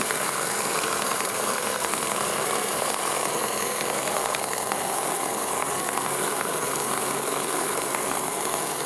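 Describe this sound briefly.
Miniature six-cylinder boxer (flat-six) model engine running steadily with a fast, even firing beat.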